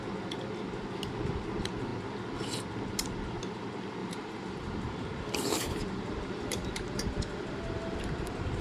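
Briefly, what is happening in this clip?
Fork and spoon scraping and clicking against a plate of noodles in three short scrapes and many light taps, over a steady low rumble.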